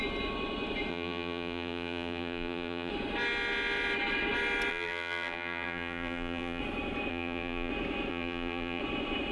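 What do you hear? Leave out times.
Lionel Legacy SD40 O gauge locomotive's sound system playing a diesel engine running, with a bell ringing in an even repeat. Two louder horn blasts.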